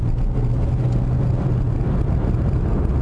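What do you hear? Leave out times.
Car engine running under way, its note rising and falling with the bends, with road and tyre rumble heard from inside the cabin.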